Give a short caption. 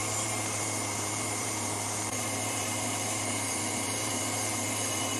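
Electric stand mixer running, its wire whip beating heavy cream in a stainless steel bowl into whipped cream.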